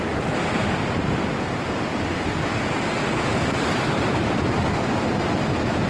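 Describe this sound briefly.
Light sea waves breaking and washing up over a sandy, pebbly shore.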